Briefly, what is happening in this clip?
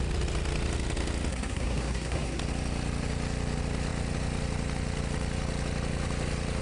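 Walk-behind snowblower's small gasoline engine running steadily at a constant speed.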